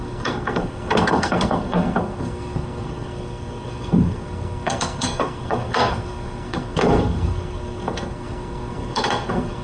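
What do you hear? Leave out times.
Hand tools clinking and knocking on the metal of a snowmobile's rear suspension as bolts are loosened: irregular sharp knocks and a few short runs of rapid clicks.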